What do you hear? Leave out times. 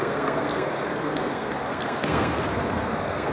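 Table tennis balls being hit and bouncing: many short, irregular clicks from rallies at several tables, over a steady background din that echoes in the large hall.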